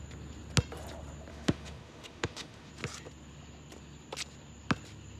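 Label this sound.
basketball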